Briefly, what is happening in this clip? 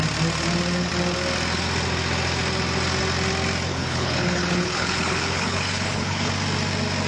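Ford diesel tractor engine running steadily under load, driving a rotary cutter (bush hog) through tall grass.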